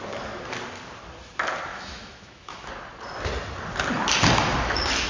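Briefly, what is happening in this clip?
Table tennis ball clicking off the bats and the table during a rally.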